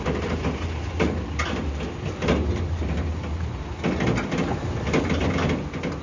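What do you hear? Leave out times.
A vehicle engine runs at low revs as the vehicle drives slowly over a rough, rutted dirt track.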